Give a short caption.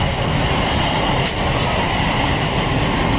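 MEMU electric local train passing at speed close by, a loud, steady rush of wheels and coaches on the track.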